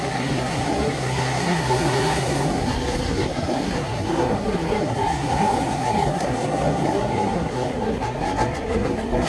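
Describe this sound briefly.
Go-kart's small engine running steadily while the kart drives laps, heard from on board with wind and road noise, the engine's pitch wavering slightly through the corners.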